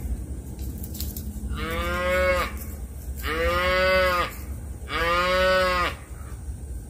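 Cattle mooing: one short call, then three long calls of about a second each, every one rising and then falling away in pitch.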